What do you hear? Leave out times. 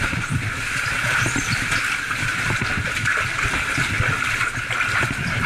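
Water sloshing and gurgling around a person moving through a water-filled pipe, with frequent irregular knocks and bumps.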